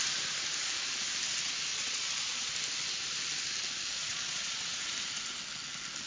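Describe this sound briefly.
An N gauge model of a JR East E231-1000 electric train running on its track, with a steady hiss of wheels and motor that slowly fades.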